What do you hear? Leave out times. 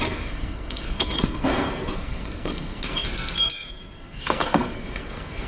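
Ratchet wrench and loose metal parts of a scooter's front fork being worked by hand: scattered clicks and metal clinks.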